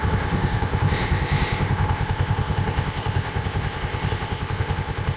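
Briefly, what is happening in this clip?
Kawasaki Ninja 400's parallel-twin engine idling steadily, an even, rapid low pulse with no revving.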